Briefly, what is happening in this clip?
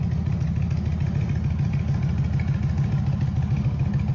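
2023 Indian Chief's air-cooled V-twin idling steadily through aftermarket Rinehart exhaust with a Stage 1 intake.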